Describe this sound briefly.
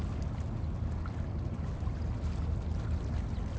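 Harbour tugboats' diesel engines (about 4,000 PS class) running under load with a steady low drone as they assist a container ship out of port.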